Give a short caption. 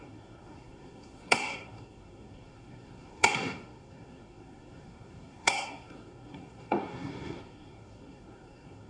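A kitchen knife cutting through a sponge bundt cake and striking the white ceramic serving plate beneath it.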